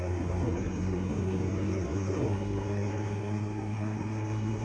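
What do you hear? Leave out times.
Triumph Tiger Explorer XRx motorcycle's three-cylinder engine running under way, with wind rush. The engine note drops and picks up again a few times as the bike slows and gathers speed.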